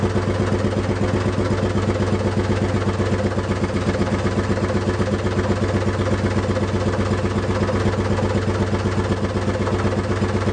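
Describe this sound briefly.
1950 Seffle 10 hp two-stroke hot bulb engine running steadily in the boat, with an even, rapid beat of firing strokes that holds the same pace throughout.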